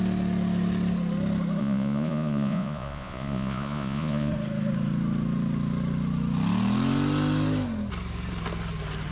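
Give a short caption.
Polaris Sportsman 850 ATV's twin-cylinder engine running under load along a dirt trail.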